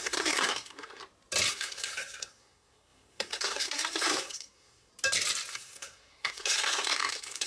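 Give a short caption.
Ice cubes and salt poured in repeated scoops into a plastic ice cream maker bucket, layering around the canister: about a dozen bursts of clattering and rattling, played back sped up.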